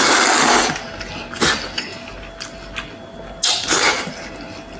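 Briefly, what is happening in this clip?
Mukbang eating sounds: noodles slurped up in several long, loud pulls.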